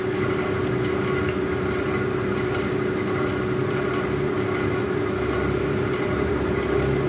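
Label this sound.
machine hum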